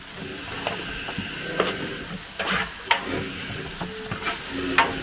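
A big pot of chicken curry sizzling while it is stirred, with about six sharp scrapes and knocks of the stirring utensil against the pot.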